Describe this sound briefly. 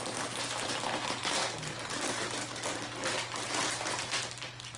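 Shiny foil-type snack bag crinkling as it is pulled and twisted by hands straining to tear it open.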